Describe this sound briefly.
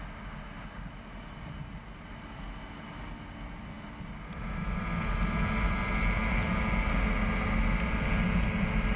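Polaris RMK 800 snowmobile's two-stroke engine revving up.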